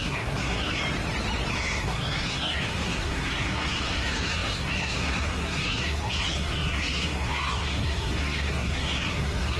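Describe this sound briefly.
Birds chirping and calling in many short notes.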